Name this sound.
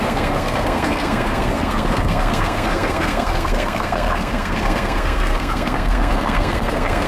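fountain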